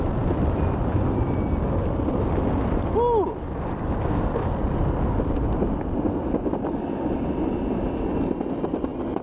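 Electric skateboard riding fast on a concrete path: a steady rush of wind on the microphone and wheels rolling on pavement. A brief pitched sound comes about three seconds in, and a few sharp clicks near the end as the wheels run onto a bridge deck.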